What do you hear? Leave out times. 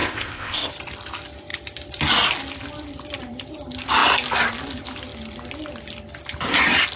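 Spaghetti being tossed in a pan of simmering white sauce.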